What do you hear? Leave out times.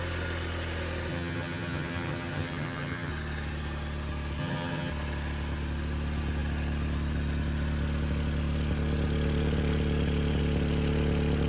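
2004 Honda Accord's engine idling steadily.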